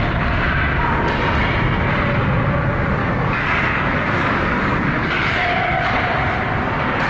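Ice hockey game sound in a rink: a steady wash of noise with surges of skate scraping about three and a half and five and a half seconds in, and faint distant voices.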